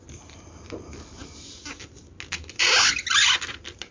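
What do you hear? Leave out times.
Hands sliding and handling a small model hot air engine on a plastic-covered tablecloth.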